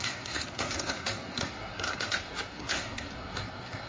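Irregular plastic clicks and clacks as an audio cassette is fumbled into the loading slot of a small car-stereo cassette deck, the loudest knock about three seconds in.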